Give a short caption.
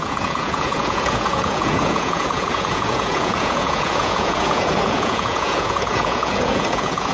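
Live-steam model Stanier Jubilee locomotive running slowly, heard close up from on board: a steady mechanical clatter of the engine and wheels on the track.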